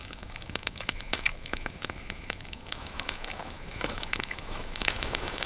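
Campfire crackling, with scattered sharp pops, a few of them louder. A rustling noise builds near the end.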